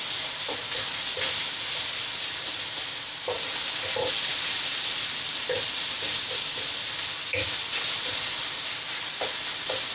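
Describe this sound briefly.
Minced meat, onion and garlic sizzling in a stainless steel wok, with a wooden spatula stirring and scraping through it in small knocks against the pan.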